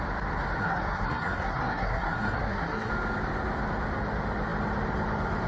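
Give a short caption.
Steady drone of idling semi-truck diesel engines, with a thin steady whine running through it.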